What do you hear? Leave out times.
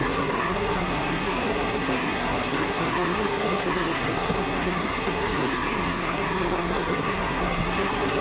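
A steady mechanical drone with a constant hum, unchanging throughout.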